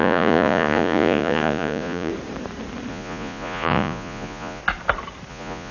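Audience laughter swelling after a punchline and fading away over about three seconds. It is followed by a single sharp knock about three and a half seconds in and two lighter clicks just after.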